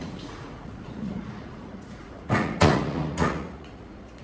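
Three sharp knocks of cookware being handled, about two and a half to three and a half seconds in, each with a short ringing tail.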